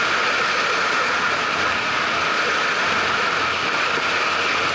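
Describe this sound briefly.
Steady rush of wind and road noise from a vehicle cruising along a highway, picked up by a camera mounted on the moving vehicle. The level stays even throughout, with no revving.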